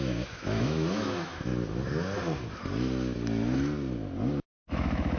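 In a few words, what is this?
dirt bike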